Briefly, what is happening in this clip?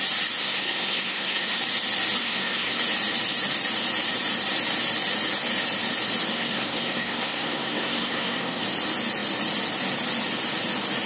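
Shredded cabbage and potato chunks sizzling in hot oil in a kadhai, freshly added for frying: a steady hiss that slowly eases.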